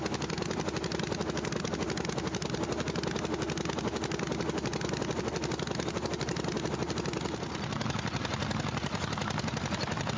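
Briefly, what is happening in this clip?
Orsi Argo's single-cylinder two-stroke hot-bulb engine running under load as the tractor pulls a plough.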